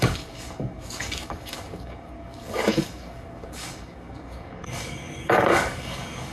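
Spaghetti squash halves being set cut-side down on a parchment-lined sheet pan: a sharp knock just after the start, softer rustling of the parchment, and a louder, short burst of handling noise near the end.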